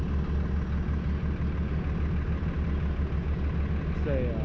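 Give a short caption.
A city bus running close alongside in street traffic, heard together with wind rumbling on the microphone.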